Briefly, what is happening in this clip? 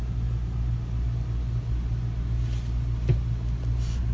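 Steady low room hum.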